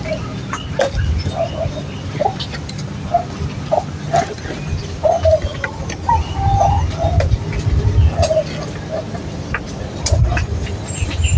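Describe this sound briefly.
Short lengths of dry firewood knocking against each other now and then as they are picked up and stacked by hand.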